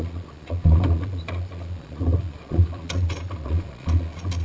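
Small boat rocking on choppy open water: uneven low thumps of water against the hull and wind buffeting the microphone, with a few short sharp clicks and knocks.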